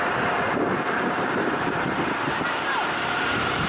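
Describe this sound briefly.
Street traffic: cars, minibuses and auto-rickshaws passing with steady engine and tyre noise, and occasional horn toots.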